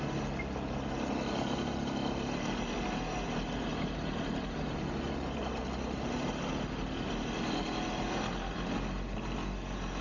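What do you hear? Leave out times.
ATV (quad) engine running while being ridden over snow.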